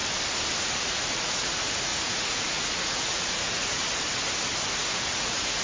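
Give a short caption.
Analog television static: a steady, loud white-noise hiss, strongest in the high end.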